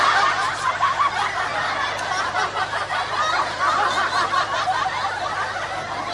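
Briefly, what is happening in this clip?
Laughter, dense and overlapping like several people snickering and chuckling at once, starting and cutting off suddenly.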